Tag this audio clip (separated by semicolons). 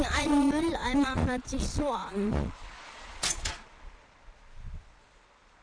clack; can; garbage-can